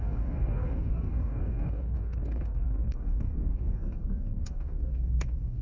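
Steady low road and engine rumble inside the cab of a Jeep pulling a small travel trailer at road speed, with a few short clicks in the second half.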